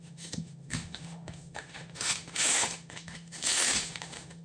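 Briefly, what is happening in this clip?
Panini Euro 2020 sticker packets being torn open by hand and the stickers flicked through: a run of short ripping and rustling sounds of paper wrappers and stiff stickers.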